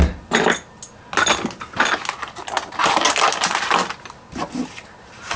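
Thin pry tool scraping and clicking as it is worked under a 2015 15-inch MacBook Pro battery to break it free of its adhesive tape: irregular short scratchy scrapes and clicks, busiest in the middle.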